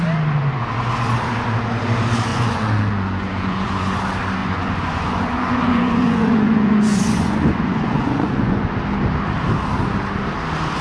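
Track-day cars driving past at speed along a race circuit's straight, one after another; their engine notes drop in pitch as each goes by, with one passing just after the start and another around five and a half to six and a half seconds in.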